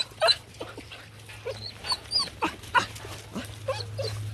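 Black and tan coonhound puppies crying in short high-pitched calls, a loud one right at the start and then several a second, thinning out and fading toward the end.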